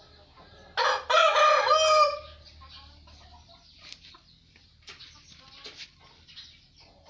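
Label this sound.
rooster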